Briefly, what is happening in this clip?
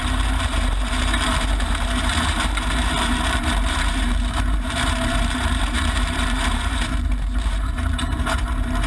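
Mitsubishi Lancer Evolution IX rally car at speed on a gravel stage, heard from inside the cabin: its turbocharged four-cylinder engine running under load over a loud, steady low rumble of tyres and gravel against the car.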